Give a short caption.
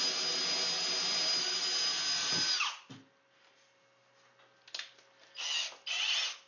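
Power drill with a small bit boring through solid mahogany.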